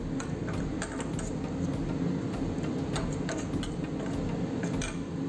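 A spoon clinking and scraping against a stainless steel bowl in irregular taps while green chillies are mashed into a flour-and-gravy paste, over a steady low hum.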